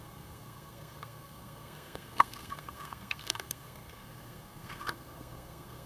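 A few scattered sharp clicks and ticks over a faint steady hum: the loudest about two and a half seconds in, a quick cluster of several a second later, and one more near the end.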